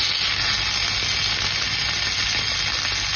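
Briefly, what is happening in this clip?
Pork belly slices sizzling in a frying pan, with scattered clicks of tongs and scissors against the pan.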